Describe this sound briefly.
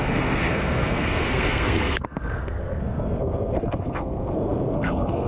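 Wind and rushing water buffeting a GoPro's microphone while surfing: a loud, steady rush that grows brighter.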